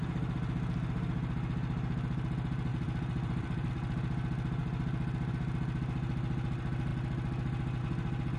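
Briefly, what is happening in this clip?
Woodland Mills HM130max bandsaw mill's petrol engine running steadily under load as a freshly fitted, tensioned blade cuts through a cant, cutting effortlessly.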